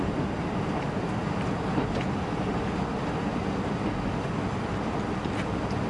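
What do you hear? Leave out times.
Steady low rumble inside the passenger cabin of a JR Kyushu KiHa 185 series diesel railcar.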